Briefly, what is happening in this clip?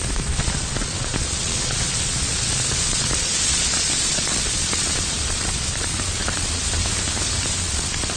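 Rain on a tent's fabric, with scattered single drops ticking on it and gusts of wind rising and falling; the whole slowly grows quieter.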